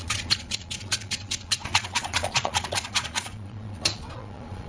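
Spring whisk beating eggs in a small steel bowl, its coil tapping against the metal about six times a second until it stops about three and a half seconds in. A second later comes a single sharp click from a hand-held gas lighter sparking at the stove burner.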